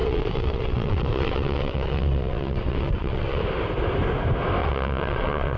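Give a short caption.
Boeing 777-300ER's GE90 jet engines running as the airliner lands and rolls out on the runway. A steady engine whine slowly falls in pitch, under heavy wind buffeting the microphone.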